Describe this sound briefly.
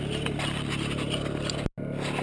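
Small gasoline engine driving a gold dry washer's blower, running steadily at one speed.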